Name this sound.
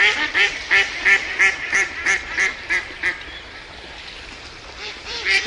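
duck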